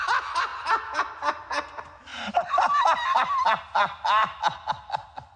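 A man laughing hard: a long run of short cackling bursts, about four or five a second, tailing off near the end.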